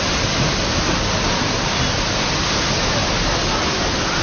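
Artificial rock waterfall pouring into a pool, a steady, even splashing of falling water.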